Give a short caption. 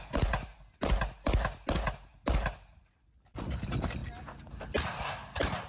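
Rock Island VR80 semi-automatic 12-gauge shotgun firing in quick strings.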